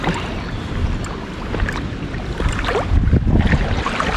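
Hooked rainbow trout splashing and thrashing at the surface in shallow water, with wind rumbling on the microphone, strongest about three seconds in.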